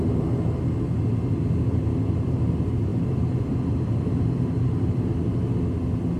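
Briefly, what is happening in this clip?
ATR twin-turboprop airliner's engines and propellers running at taxi power, heard from inside the cabin: a steady low drone with a faint steady whine over it.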